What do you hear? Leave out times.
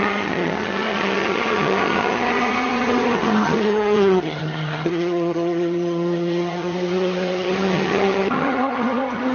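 Rally cars driven flat out on a tarmac stage. The engine note climbs hard and drops back at each gear change, over and over, and the sound jumps a few times as one pass gives way to another.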